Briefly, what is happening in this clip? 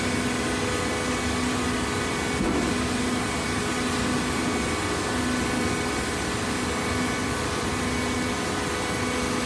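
Horizontal hydraulic baler running: the steady hum of its motor and hydraulic pump.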